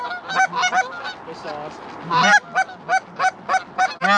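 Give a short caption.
A flock of Canada geese honking as they fly overhead.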